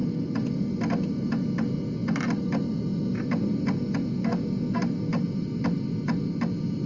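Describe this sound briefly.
Floppy disk drive at work: a steady low whir from the spindle motor under irregular clicks and ticks of the read head stepping across the disk.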